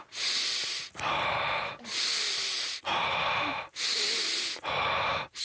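A man breathing heavily and rhythmically, about one loud breath a second, bracing against the pain of an injection being given just under the skin of his lower back.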